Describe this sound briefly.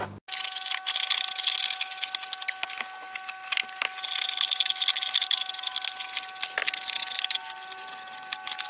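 Scissors cutting through the stiff brim of a top hat.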